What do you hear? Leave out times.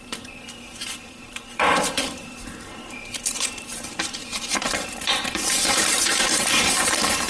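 Packaging being handled and opened, crinkling and rustling.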